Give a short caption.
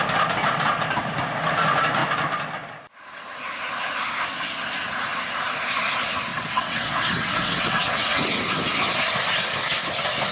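Steam-hauled passenger trains running past.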